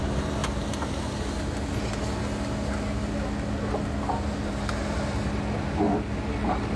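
Diesel engines of compact excavators running steadily: a constant low rumble with a steady hum.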